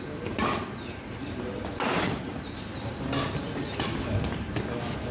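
Badminton rackets striking a shuttlecock during a rally: two sharp hits about a second and a half apart, the second louder, followed by several fainter knocks.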